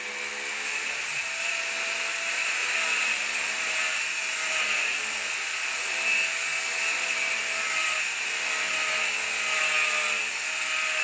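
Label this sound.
power tool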